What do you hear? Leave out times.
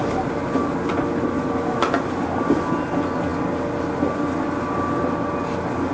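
Running sound of a 413 series electric train: a steady hum over rail noise, with a few sharp clicks.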